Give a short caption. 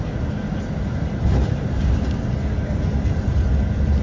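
Steady low engine and road rumble heard from inside a moving vehicle.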